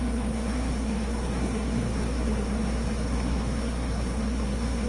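Steady low electrical hum with a faint even hiss and a thin steady tone: background noise of the room and recording equipment, with no other sound.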